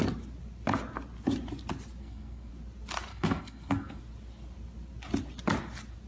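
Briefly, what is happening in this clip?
A golden retriever puppy knocking about on a hard floor: about a dozen sharp, irregular thunks and taps over a faint low hum.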